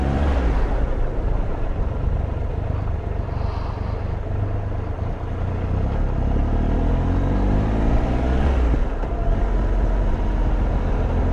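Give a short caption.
Triumph Tiger Explorer 1200's three-cylinder engine heard from the saddle while riding, over a steady low rumble.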